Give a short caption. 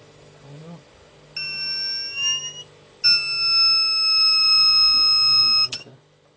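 TBE 1200 W pure sine wave inverter's alarm buzzer sounding.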